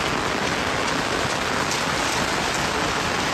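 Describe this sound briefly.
Heavy rain falling steadily, a dense even hiss.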